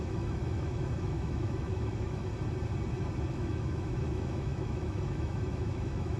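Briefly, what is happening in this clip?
Airliner cabin noise in flight: a loud, steady drone of engines and rushing air, deepest and strongest in the low range, unchanging throughout.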